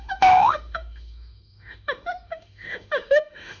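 A woman's short, loud squeal about half a second in as her face is shoved down into a flour-covered pillow, followed by bursts of laughter.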